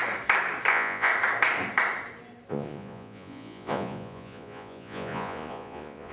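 Spectators clapping in a steady rhythm, about three claps a second, over cheering voices; it stops about two seconds in. Then come two heavy thuds, about a second apart, of nine-pin bowling balls landing on the lanes.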